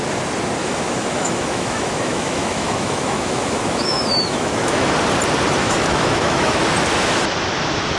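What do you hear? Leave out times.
Ocean surf breaking.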